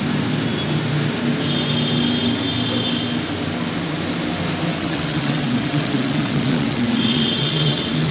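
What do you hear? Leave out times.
Wall-mounted kitchen chimney's blower running steadily on speed 3, a loud even rush of air over a low motor hum.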